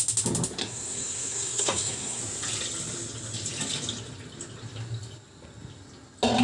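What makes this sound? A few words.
pouring water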